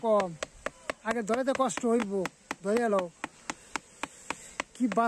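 A stick beating a woven bamboo winnowing tray (kula) in a steady rhythm of about four sharp taps a second, a ritual beating meant to drive off evil spirits. A woman chants the same short syllable-phrase over and over in bursts along with it.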